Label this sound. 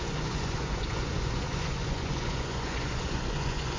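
wind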